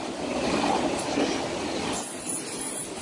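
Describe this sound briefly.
Double-deck TGV Lyria high-speed electric train passing close by on the station track.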